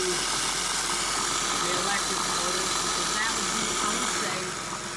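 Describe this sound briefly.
Old electric hand sander running steadily, shaking a clamped stainless steel tray of hot water and degreaser, so the tray and liquid buzz and rattle as a makeshift ultrasonic-style parts cleaner.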